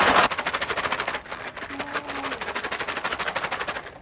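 Crispy macaroni snack rattling inside a lidded plastic food container as it is shaken hard to coat it with chili flakes. There is a loud burst at the start, then a fast, even rattle that stops shortly before the end.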